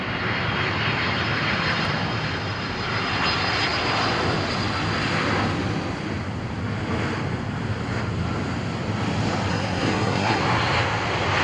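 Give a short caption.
Jet engines of Boeing 767 airliners landing.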